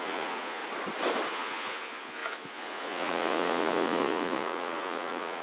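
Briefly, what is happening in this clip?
Small surf waves breaking and washing in the shallows, with wind on the microphone.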